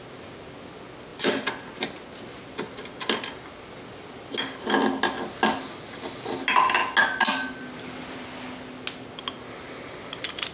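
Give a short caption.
Small metallic clicks and clinks as a connecting rod and its bearing cap are worked off a motorcycle crankshaft's crankpin and set down.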